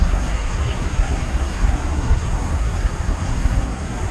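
Wind buffeting the microphone as a gusty low rumble, with faint high chirps in the background.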